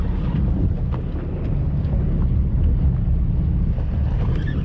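Heavy wind buffeting the microphone over the steady running of a charter fishing boat's engine, with water churning against the hull.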